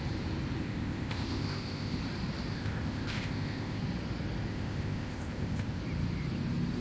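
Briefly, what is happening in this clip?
Steady low outdoor rumble of road traffic mixed with wind on the microphone.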